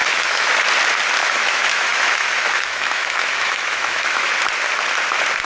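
Audience applauding: a dense patter of many hands clapping, with a few sharper claps close by, easing off slightly about halfway through.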